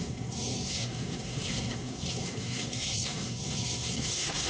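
Rustling and rubbing of fabric as dogs and a child scramble about on a couch, with one sharp tap about four and a half seconds in.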